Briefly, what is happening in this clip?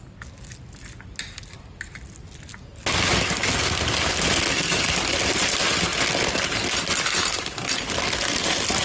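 A few faint clicks and taps.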